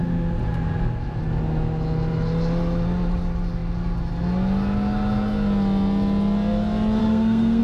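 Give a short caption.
Citroën Saxo Cup track car's engine heard from inside the cabin while being driven hard, its revs climbing, holding and dropping sharply a few times, with constant road and tyre rumble underneath.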